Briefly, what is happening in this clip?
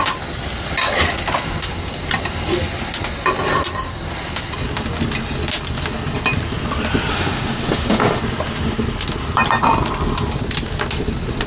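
Clay pot boiling over on a wood fire.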